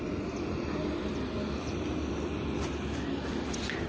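Steady low rumble of distant diesel engines from heavy trucks and an excavator loading sand, with a few sharp clicks near the end.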